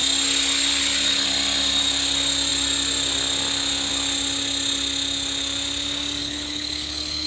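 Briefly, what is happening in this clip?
Electric RC helicopter, a Blade Fusion 480 stretched to 550, spooling up.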